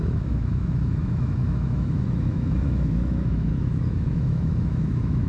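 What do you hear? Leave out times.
Motorcycle engine idling steadily close by, a constant low rumble with no revving.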